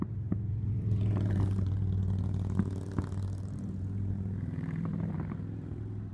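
An engine hums steadily, grows louder about one and a half seconds in and fades away toward the end, as a passing vehicle would. Several sharp firework bangs and crackles sound over it.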